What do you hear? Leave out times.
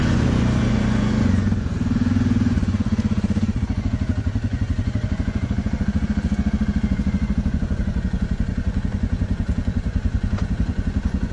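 Quad (ATV) engine running while riding a forest trail, its note rising and falling as the throttle is opened and eased off.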